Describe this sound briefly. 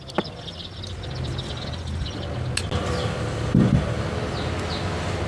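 S.T. Dupont lighter being refilled with butane.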